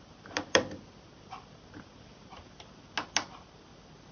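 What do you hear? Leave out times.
Control-panel push-buttons of a Miele Professional PT 7186 XL tumble dryer being pressed by a fingertip.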